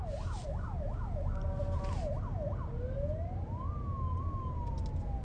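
Emergency vehicle siren heard from inside a moving car: a fast yelp sweeping up and down about three times a second, switching about two and a half seconds in to a slow wail that rises and then falls gradually, over the car's low road rumble.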